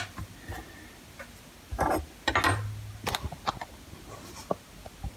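Light, scattered clicks and taps of a small diecast model and metal hand tools being handled on a paper-covered tabletop, with a louder cluster of clicks about two to three seconds in.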